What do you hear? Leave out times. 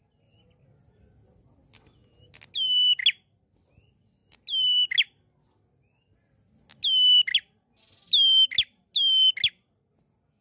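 Caged prenjak klawu, a small grey songbird with a rufous head, calling loudly.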